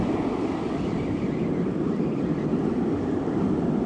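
Steady rushing noise of wind buffeting the microphone, mixed with surf washing up the beach.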